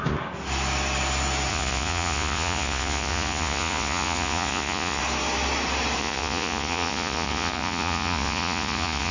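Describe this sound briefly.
Caterpillar CS10 GC single-drum road roller's diesel engine running steadily as the machine drives along, a constant low hum.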